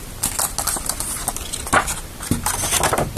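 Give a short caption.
Paper rustling and crinkling as hands handle a CD single's folded paper inlay and open it out.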